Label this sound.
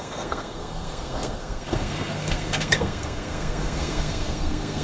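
outboard motor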